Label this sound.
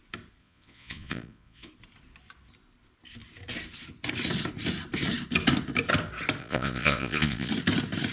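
copper pipe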